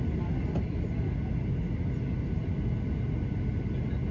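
Cabin noise of a Boeing 737-800 on approach, heard from a window seat over the wing: its CFM56-7B engines and the airflow make a steady, loud rumble with faint steady whining tones above it.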